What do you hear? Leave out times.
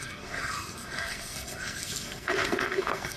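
Hands squeezing and crumbling soft chalk blocks in a bowl of chalk powder, giving short squeaky crunches.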